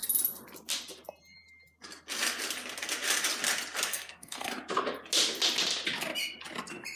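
German Shepherd crunching dry kibble from a metal bowl: an irregular run of crunches and clicks starting about one and a half seconds in, with one sharper knock a little past halfway.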